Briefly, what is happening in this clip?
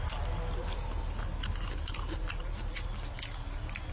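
A person chewing food, faint, with small scattered clicks of the mouth.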